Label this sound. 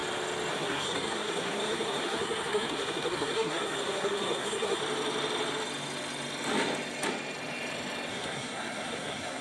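boring machine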